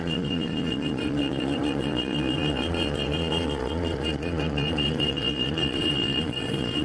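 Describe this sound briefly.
Many motorcycle engines running at low speed in a slow-moving group ride. The nearest is the rider's own Kawasaki Z1000 inline-four.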